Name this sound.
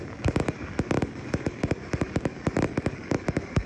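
fireworks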